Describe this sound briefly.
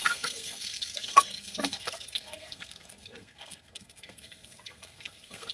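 Dried red chillies, bay leaves and panch phoron crackling and sizzling in hot hilsa oil in a wok, the tempering stage of the dish.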